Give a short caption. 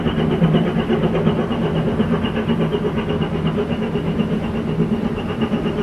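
Low, steady engine drone of a departing general cargo ship, fading slowly as the ship moves away.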